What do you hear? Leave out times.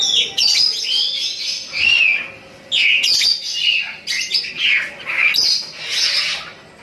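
Lovebird chirping in a fast, busy string of high squeaky chirps and twitters.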